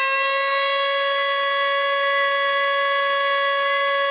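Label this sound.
siren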